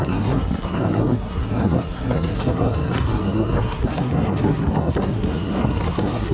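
Wind buffeting the camera microphone as a mountain bike rides down a rough, rocky forest trail, with frequent clicks and rattles from the bike jolting over stones.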